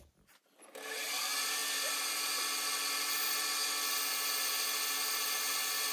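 Metal lathe starting up and running with a boring bar taking a light cut inside a brass bore. A steady whine of many even tones begins about half a second in and holds level.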